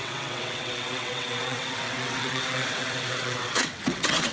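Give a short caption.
Yuneec Typhoon Q500 quadcopter's rotors humming steadily, growing slightly louder as it comes down close.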